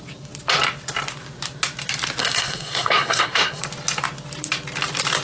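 A deck of tarot cards being shuffled by hand: a sharp card snap about half a second in, then a run of light, irregular clicks of the cards.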